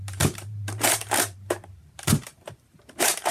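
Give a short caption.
Nerf Recon MKII spring dart blaster being primed and fired over and over: sharp plastic clacks and snaps.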